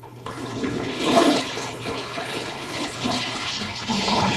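Rushing water noise that builds up within the first second, then carries on and swells again near the end.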